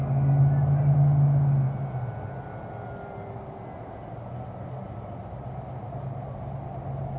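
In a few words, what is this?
RC airplane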